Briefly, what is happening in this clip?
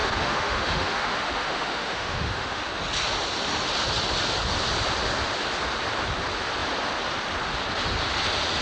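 Ocean surf washing onto a sandy beach, a steady rushing noise, with wind gusting on the camcorder microphone.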